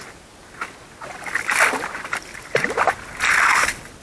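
Slush and water sloshing and scraping in an ice-fishing hole as a small hand tool works in it, in short, irregular swishing strokes.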